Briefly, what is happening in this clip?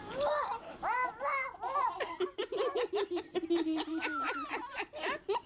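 A woman laughing in repeated bursts, mixed with baby babbling and vocalizing.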